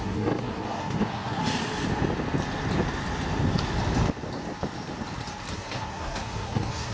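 Storm wind and road traffic by the highway make a steady rushing noise, which drops suddenly about four seconds in. After the drop come light ticks of rain starting to fall.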